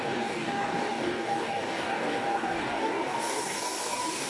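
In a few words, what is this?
passenger train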